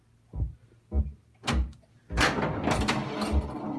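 1982 Bally Space Invaders pinball machine sounding a steady low thumping pulse, a little under twice a second. About halfway through come sharp clacks, then a continuous rattling clatter from the playfield.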